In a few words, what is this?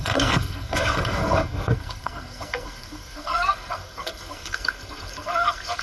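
chicken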